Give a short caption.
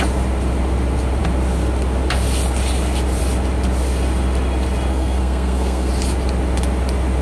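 A sheet of paper being handled and folded into a triangle on a desk mat, with scattered short crinkles and crease sounds, over a steady low hum.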